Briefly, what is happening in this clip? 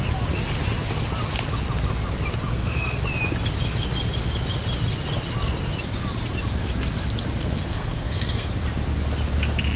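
Outdoor ambience dominated by a steady, high-pitched insect drone, over a low rumble.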